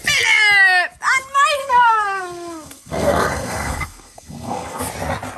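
Alaskan malamute vocalising: two drawn-out woo calls that fall in pitch, the second longer than the first, followed by a stretch of rough rustling noise.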